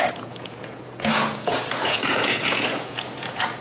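A few faint clicks and light knocks, spaced about a second apart, from handling a fat-tire e-bike front wheel and the hardware at its hub.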